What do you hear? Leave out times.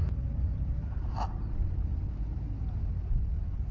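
Steady low rumble of wind buffeting the microphone.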